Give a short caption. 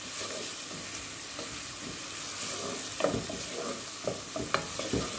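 Chopped onions, garlic and turmeric sizzling in olive oil in a nonstick pot, stirred with a wooden spoon that scrapes and knocks against the pot several times.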